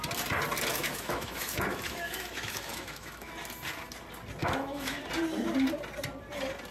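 Thin aluminium foil baking pan crinkling and scraping as it is handled and a pastry brush spreads melted butter around its sides: a run of short crackles and scratches. Low voices can be heard in the background.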